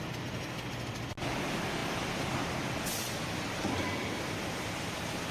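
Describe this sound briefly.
Kitchen-waste collection truck's engine running steadily as it reverses up to the receiving hopper.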